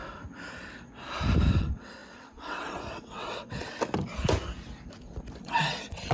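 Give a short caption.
Heavy, rapid breathing close to the microphone.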